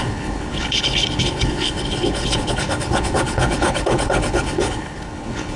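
Alcohol-dampened cotton swab scrubbing the contact pads of a microwave control circuit board: a run of rapid, faint scratching strokes starting about a second in and dying away near the end.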